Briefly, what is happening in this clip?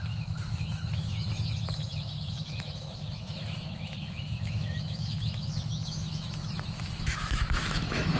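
Songbirds singing in many overlapping chirps and trills over a steady low rumble.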